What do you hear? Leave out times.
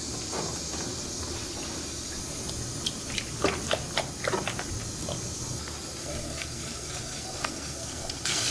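Water running from a handheld shower sprayer and splashing while a wet cat is rinsed in a plastic grooming tub.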